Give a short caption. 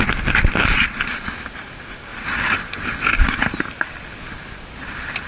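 Boat hull knocking and scraping over submerged brush in shallow water.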